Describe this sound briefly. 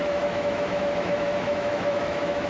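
Electric blower fans keeping bounce-house inflatables inflated, running steadily.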